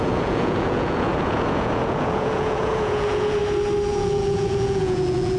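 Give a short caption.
10-inch FPV quadcopter's motors and propellers heard from its onboard camera.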